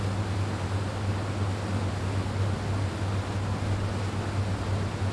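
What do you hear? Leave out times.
A passenger boat under way: the steady low drone of its engines under the loud rushing hiss of its churning propeller wake.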